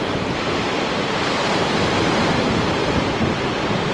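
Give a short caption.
Steady rush of surf breaking on the beach, mixed with wind on the microphone, with a few short, flat high tones over it.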